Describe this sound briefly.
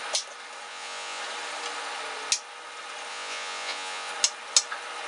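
Raw beets being peeled with a vegetable peeler and cut with a knife on a wooden cutting board.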